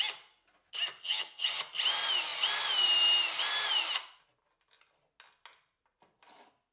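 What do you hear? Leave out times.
Cordless drill running in a few short trigger pulses.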